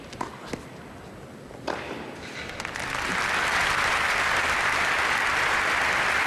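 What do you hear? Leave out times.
A few sharp tennis ball strikes in a rally on an indoor court.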